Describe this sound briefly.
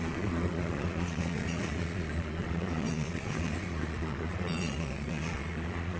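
Freight train of trash containers on flatcars rolling steadily past: a continuous rumble of steel wheels on rail.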